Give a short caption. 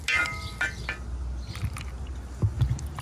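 Knife cutting on a wooden chopping board.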